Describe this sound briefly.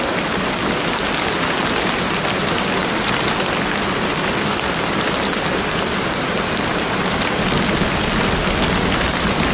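Steady rain falling, a dense hiss with scattered sharp drop ticks.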